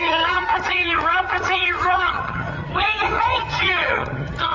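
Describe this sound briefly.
A loud voice calling out through a megaphone in drawn-out sounds that rise and fall in pitch, with no clear words.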